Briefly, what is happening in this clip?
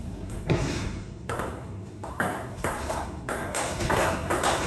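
Table tennis ball clicking sharply and repeatedly off rubber paddles and the table as serves, here backspin serves, are played and returned, many hits at uneven spacing.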